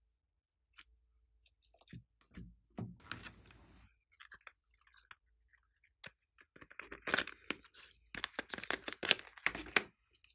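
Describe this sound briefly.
Hands working slime and handling small plastic slime jars and their lids: sticky, crackly squishing noises with many scattered sharp clicks.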